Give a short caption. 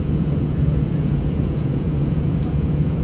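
Airbus A320 cabin noise while taxiing: a steady low drone from the jet engines at idle thrust, with a constant hum underneath, heard from inside the cabin.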